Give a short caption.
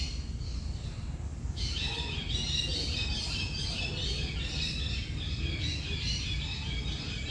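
Dense, high-pitched chirping from animals in the trees, with a couple of short breaks.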